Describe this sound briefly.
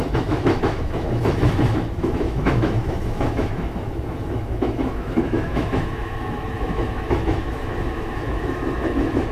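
JR East E531-series electric train running with a steady rumble and wheel clicks over rail joints.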